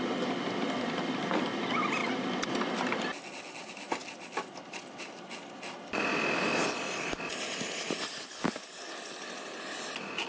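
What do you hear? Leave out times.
Body-shop noise from metalwork on a crashed car's rear body panels: several runs of rapid clicking or rattling.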